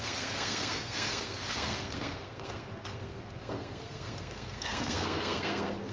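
Knife cutting and hands working raw meat on a cutting board, in uneven noisy swells over a faint steady hum.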